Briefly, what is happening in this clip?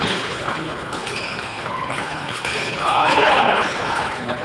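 Table tennis balls ticking off tables and paddles, an irregular scatter of short sharp pings from several tables in play in a large hall.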